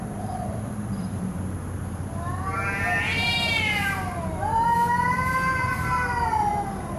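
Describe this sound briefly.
Domestic cats in a face-to-face standoff, yowling.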